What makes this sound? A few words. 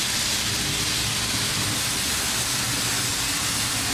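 model train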